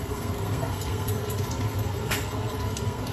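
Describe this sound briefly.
Egg-and-Parmesan-battered cauliflower florets frying in a little oil in a skillet: a steady sizzle, with a few light clicks of a fork against the pan.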